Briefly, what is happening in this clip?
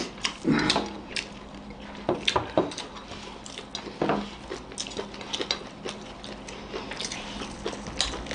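Fingers mixing and scooping rice on plates, with many small clicks and taps of plates on the table and eating sounds.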